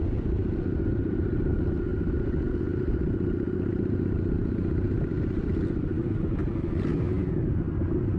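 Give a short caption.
Honda Shadow 750 ACE's V-twin engine running steadily at cruising speed.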